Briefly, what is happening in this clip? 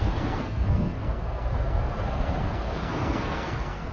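Small sea waves washing up and draining back on a sandy shore.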